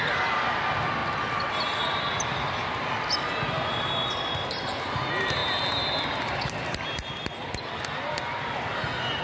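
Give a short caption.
The hubbub of a busy indoor volleyball tournament hall: many voices chattering and calling over one another, with volleyballs being struck and bouncing on the courts.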